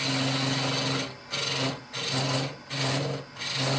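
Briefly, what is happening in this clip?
Hollowing cutter on a bar, held in a homemade hollowing rest, cutting inside a spinning horse chestnut hollow form.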